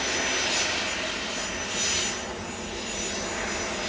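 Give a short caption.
Cessna Citation Latitude's twin Pratt & Whitney Canada PW306D1 turbofan engines at taxi power. A steady high whine sits over a rushing hum, growing steadily louder as the jet taxis up to and past the listener.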